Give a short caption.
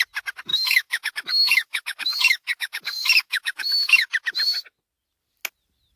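Teetar (francolin) calling.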